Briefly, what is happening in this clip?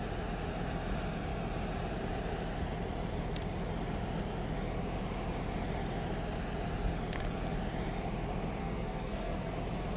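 An engine running steadily, a low, even hum.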